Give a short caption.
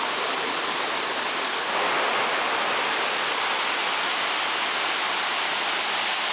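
Small waterfall cascading over rocks: a steady, loud rush of white water.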